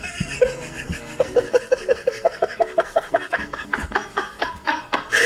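A man laughing hard in a fast string of short, high-pitched bursts, about six a second, ending in a sharp wheezing breath.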